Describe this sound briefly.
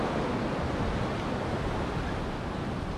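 Ocean surf washing and churning against the concrete pilings of an inlet jetty, a steady rushing noise, with wind buffeting the microphone.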